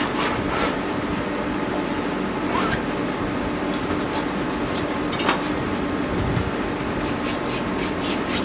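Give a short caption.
A rag and bare hand rubbing and smearing oil paint across a stretched canvas in many short, irregular scraping strokes. A steady low hum runs underneath.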